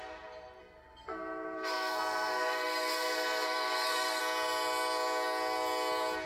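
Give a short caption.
Diesel locomotive air horn sounding the grade-crossing signal, long, long, short, long.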